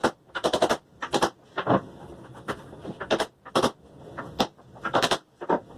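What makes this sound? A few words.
wooden knocking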